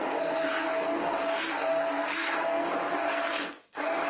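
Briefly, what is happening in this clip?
Hand-held immersion blender running in soft watermelon pulp, a steady motor whine.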